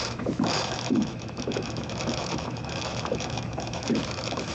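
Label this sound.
fishing reel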